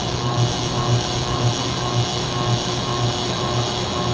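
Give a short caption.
Moss Heirloom Olympus ceiling fan running.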